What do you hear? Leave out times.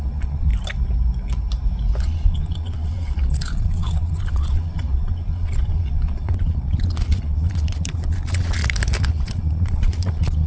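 A person biting and chewing crunchy food.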